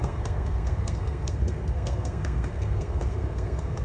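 A paintbrush dabbed and tapped against a painted board, giving light, irregular clicks several times a second over a low steady rumble.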